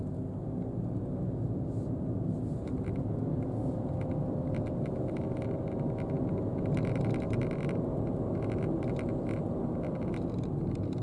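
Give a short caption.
Interior noise of a Nissan Dayz with its 660 cc turbocharged three-cylinder, driving: a steady engine and tyre drone.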